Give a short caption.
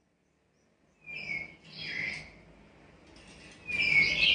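Black-capped lory calling.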